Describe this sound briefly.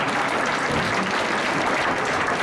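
Audience applauding, a dense, steady clapping that runs on unbroken.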